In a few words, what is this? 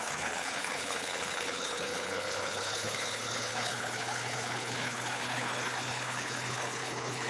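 tractor engine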